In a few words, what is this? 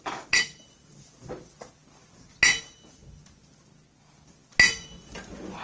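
tuning fork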